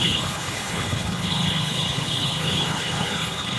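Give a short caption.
Busy city-street traffic: car and motorcycle engines running close by.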